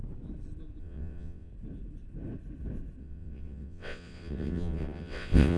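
Wind buffeting an action camera's microphone in flight under a tandem paraglider, a steady low rumble. About four seconds in it swells into a much louder, harsher rush, loudest near the end.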